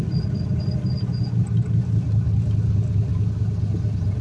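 Turbocharged 351 Windsor V8 of a Fox-body Mustang running at a steady cruise, heard from inside the cabin as a low, even drone; the engine is running well.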